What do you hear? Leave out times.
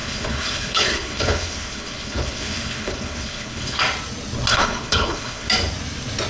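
A metal spoon scrapes and knocks against a metal kadai, stirring potatoes and fenugreek leaves (aloo methi) that are frying. A steady sizzle runs underneath.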